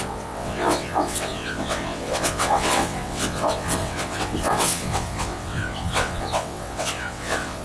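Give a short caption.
A rooster and hens clucking softly while they feed.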